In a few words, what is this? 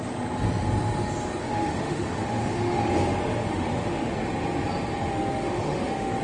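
machine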